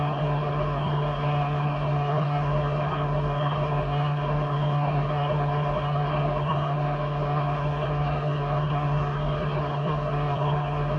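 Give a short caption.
CO2 laser engraving machine starting up.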